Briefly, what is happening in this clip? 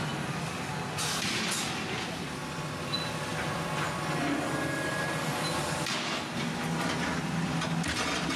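A high-reach demolition excavator's diesel engine runs steadily under load, with repeated crunching, clanking and scraping of steel as its jaw attachment tears open a silo and debris falls.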